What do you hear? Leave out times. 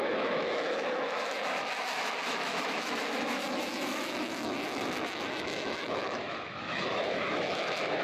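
Loud jet noise from an RAF Eurofighter Typhoon's twin EJ200 turbofans during a display flypast. The noise is continuous.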